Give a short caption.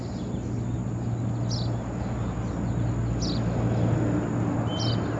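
Small songbird calling at its nest.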